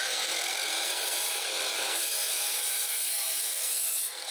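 DeWalt miter saw motor starting with a short rising whine, then the blade cutting through a wooden board. Near the end the cut finishes and the motor whine falls as the blade winds down.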